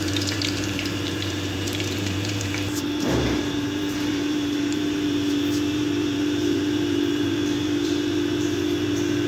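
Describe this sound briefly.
Grouper frying in shallow oil in a nonstick pan, sizzling and crackling throughout over a steady low hum.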